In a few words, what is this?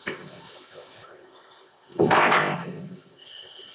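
blackboard eraser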